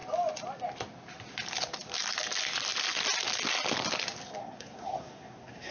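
Foil wrapper of a 2018 Select football card pack being torn open and crinkled. The crackling burst starts a little over one and a half seconds in and lasts about two seconds. Light clicks of cards being handled come before it.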